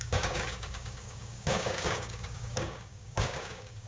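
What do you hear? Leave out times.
A coffee maker being smashed apart with a rapid series of hard blows.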